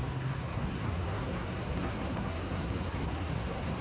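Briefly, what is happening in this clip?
Boat's engine running with a steady low drone under the rush of water and wind.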